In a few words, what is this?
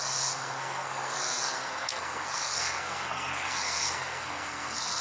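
insect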